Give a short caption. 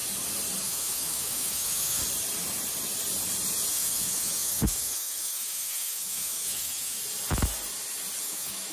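CNC plasma cutter torch arc hissing loudly as it cuts sheet metal.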